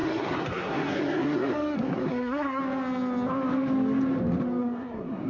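Renault Clio Super1600 rally car's 1.6-litre four-cylinder engine running high in its revs through a corner. The pitch dips and climbs back about two seconds in, and the sound eases a little near the end as the car pulls away.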